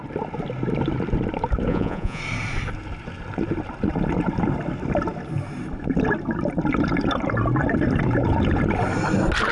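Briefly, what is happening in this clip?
Underwater sound of scuba divers' regulators: exhaled bubbles gurgling and bursting, heard muffled through a GoPro's dive housing.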